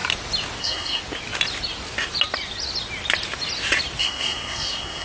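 Knife cutting sausages on a wooden board: a few sharp taps of the blade on the board, the loudest about two and a half seconds in. Small birds chirp in the background.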